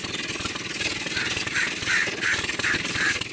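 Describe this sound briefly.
A steady low engine drone.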